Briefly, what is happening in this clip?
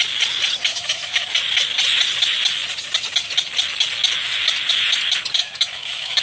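Cormorant chicks at the nest giving a rattling begging chatter: fast trains of sharp clicks in repeated bursts over a steady hoarse hiss.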